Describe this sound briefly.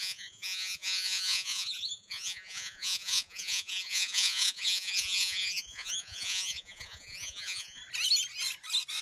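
A flock of rainbow lorikeets screeching and chattering nonstop, many high-pitched calls overlapping.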